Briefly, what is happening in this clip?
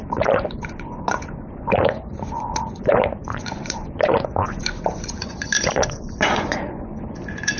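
Close-up eating sounds of a crispy breaded cheese pork cutlet (cheese tonkatsu).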